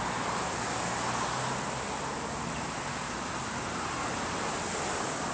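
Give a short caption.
Road traffic noise from passing vehicles.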